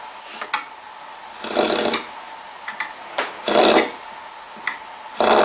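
Marking knife scoring a line into wood along a steel rule: a few short scratching strokes with light clicks between, the knife going over the same line in repeated passes to deepen it.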